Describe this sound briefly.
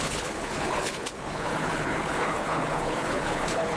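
Indistinct background voices over a steady, loud din.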